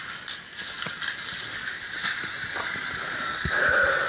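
Thomas the Tank Engine toy train on wooden toy railway track, with a few light clicks and knocks scattered through as it moves along.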